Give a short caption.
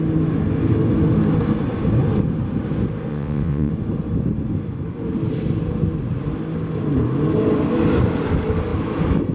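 Jet ski engine running hard.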